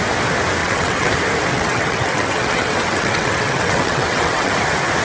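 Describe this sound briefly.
Muddy flash flood torrent rushing steadily across flooded ground: a continuous, unbroken rush of fast-moving water.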